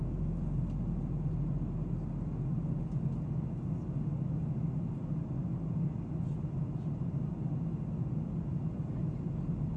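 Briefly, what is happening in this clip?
Airliner cabin noise in flight: the steady, even drone of engines and airflow heard inside the passenger cabin.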